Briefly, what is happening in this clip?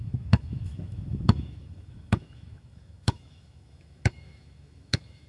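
Basketball bouncing on an asphalt court: a series of sharp bounces.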